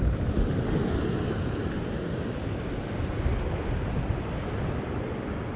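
Steady wash of sea surf breaking over and around a rock shelf, with wind rumbling on the microphone.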